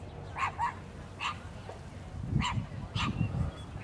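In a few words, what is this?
dog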